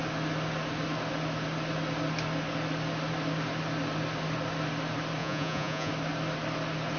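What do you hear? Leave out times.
Pioneer PD4300 CD player's spindle motor spinning a stamped disc that the player is struggling to read, a steady whirring hum.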